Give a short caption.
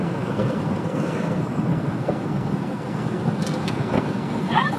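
A Dodge Grand Caravan minivan pulling up slowly and stopping, a low steady vehicle noise.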